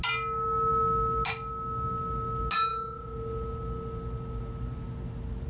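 Metal Sony PS-X800 turntable platter struck three times with a wooden dowel, about a second apart. Each tap sets it ringing in two clear tones, a lower one and a higher one. The higher tone dies away within a few seconds, and the lower one hangs on, showing how little damping the platter has.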